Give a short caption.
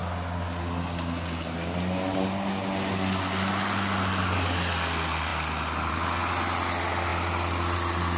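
Hart 40V brushless cordless push mower running steadily, its electric motor and blade making a strong low hum over a hiss as it cuts wet, thick grass into the bag. The motor's pitch rises and settles back a few times as the load changes.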